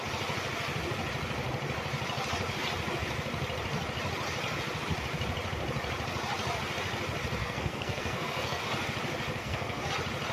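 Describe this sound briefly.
Heavy water gushing from an engine-driven pump's outlet and splashing against brick walls, with the pump's engine running steadily underneath.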